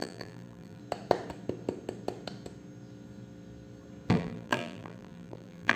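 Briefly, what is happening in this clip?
Kitchen glassware and a metal spoon clinking: a run of light taps and clicks as flour is shaken out of a drinking glass into a glass bowl of beaten eggs.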